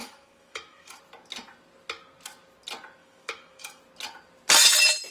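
Hydraulic bottle jack being pumped to press a ball joint in, each handle stroke giving a sharp click about twice a second. About four seconds in, a loud metallic clatter.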